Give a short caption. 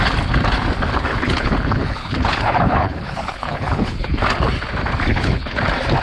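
Mountain bike riding fast down a rocky dirt singletrack. The tyres crunch over gravel and loose stones, and the bike knocks and rattles constantly, over a low rumble of wind on the microphone.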